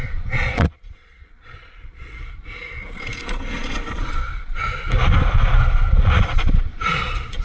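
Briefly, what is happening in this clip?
A crack climber's heavy breathing, rising and falling, with scuffing against the sandstone and wind rumbling on the microphone.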